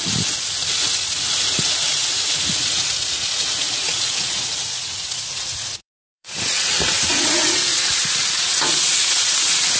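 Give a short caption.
Beef burger patties and bacon sizzling steadily on a gas grill's flat-top griddle.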